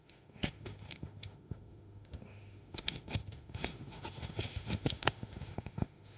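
Handling noise from a phone being set up and clipped onto a tripod: an irregular run of clicks, taps and rubbing close to the microphone, busiest from about two and a half to five and a half seconds in, over a low steady hum.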